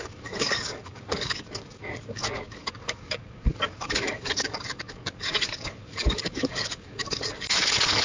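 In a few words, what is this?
scroll saw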